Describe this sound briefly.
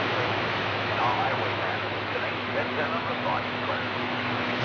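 CB radio receiving long-distance skip on channel 28: loud, steady static with faint, garbled voices of distant stations breaking through.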